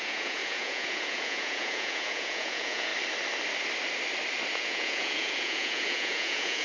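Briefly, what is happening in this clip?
Floodwater rushing past in a swollen river, a steady, unbroken rush of water.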